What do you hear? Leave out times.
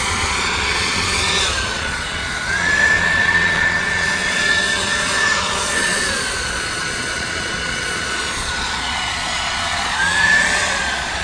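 Cordless electric leaf blower running with a high motor whine and rushing air. Its pitch dips briefly and recovers several times.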